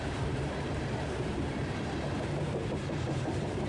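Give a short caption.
Loaded coal hopper cars of a freight train rolling past: a loud, steady rumble and clatter of steel wheels on the rails.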